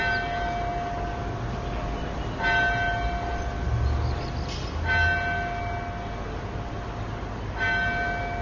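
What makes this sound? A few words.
bell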